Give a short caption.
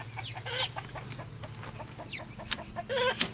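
Poultry clucking and calling in short, scattered calls, over a low steady hum.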